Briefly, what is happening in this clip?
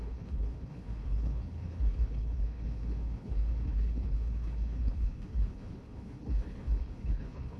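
Norfolk Southern freight train passing.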